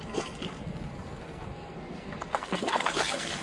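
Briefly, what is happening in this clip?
Wind rumbling on the microphone over a kayak on the sea, with irregular splashes and sloshes of water against the boat.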